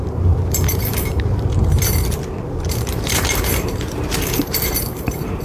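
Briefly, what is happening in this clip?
Scattered clinks, clicks and rustles of small objects being handled.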